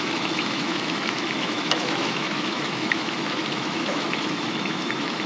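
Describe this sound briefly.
Chicken pieces frying in oil in a non-stick pan, a steady sizzle with scattered small pops and crackles.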